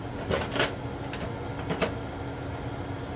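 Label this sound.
welder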